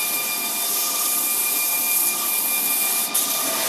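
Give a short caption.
Sandpaper pressed by hand against a large wooden table leg spinning on a wood lathe: a steady rubbing hiss over the lathe's even whine. The hiss briefly drops away a few times.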